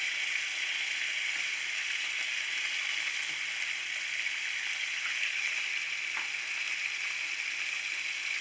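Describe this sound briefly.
Cheese-filled masa enchiladas potosinas shallow-frying in olive oil in a frying pan, a steady sizzle.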